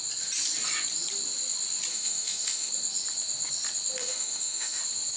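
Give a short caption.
Crickets chirping in a steady, high-pitched night chorus, with scattered light clicks and rustles over it.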